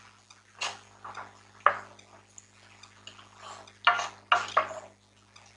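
Wooden spatula stirring mutton broth in a pressure cooker pot, with a handful of short, faint knocks and scrapes against the pot at irregular intervals.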